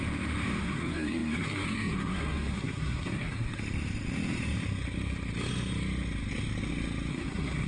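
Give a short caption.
Pit bike engine rising and falling in pitch again and again as the rider opens and closes the throttle on a dirt trail.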